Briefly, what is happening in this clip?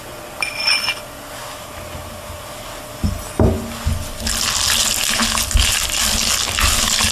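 Spatula stirring and mashing a moist salmon patty mixture in a mixing bowl, working flour in as the mix turns pasty.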